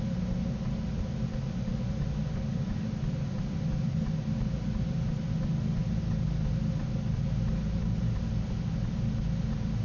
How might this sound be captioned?
Sound effects > Vehicles
20250612-00h25 Albi Mosquito spray van - H2n XY letterbox
Subject : A truck spraying pyrethroid in the street due to someone having had the dengue fever in the area by an asian tiger mosquito. Recorded from the inside of a letterbox. Date YMD : 2025 June night if 11-12 starting 00:25 (truck passes in front near 00:57) Location : Albi 81000 Tarn Occitanie France. Hardware : Zoom H2n XY mode. Weather : Clear sky, no wind. Processing : Trimmed and normalised in Audacity. Notes : There’s a parallel recording using a Zoom starting/finishing exact same time.
2025, Altopictus, field-recording, night, pyrethroid, spray, spraying, street, Tarn, truck, XY, Zoom-brand